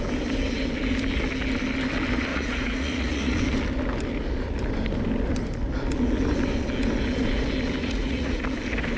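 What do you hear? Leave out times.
Mountain bike rolling down a loose-gravel dirt trail at speed: a steady rush of tyre and wind noise.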